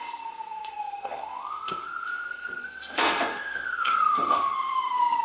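A siren wailing, its pitch sliding slowly down and then sweeping back up, about one cycle every five seconds. A sharp metal clank comes about three seconds in, with a few lighter knocks.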